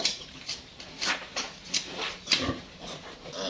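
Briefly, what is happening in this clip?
Piglet giving short, repeated squeals and grunts while being held for castration.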